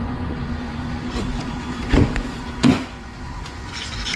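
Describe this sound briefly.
Car door being opened.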